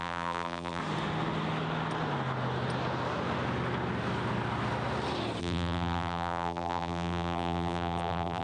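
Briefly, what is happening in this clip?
A motor vehicle's engine hum with road and wind noise while driving.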